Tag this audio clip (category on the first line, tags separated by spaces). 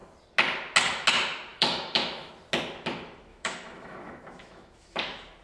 Soundscapes > Urban
hammer martello pietre rocks